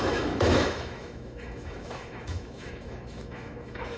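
A sharp knock about two-thirds of a second in, then the faint scratch of a long bread knife sawing through a crusty baked loaf on a wire cooling rack.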